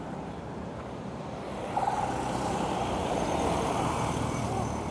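Road traffic driving past close by: cars and motorcycles, with engine and tyre noise that swells about one and a half seconds in. A short sharp blip comes right at the start of the swell.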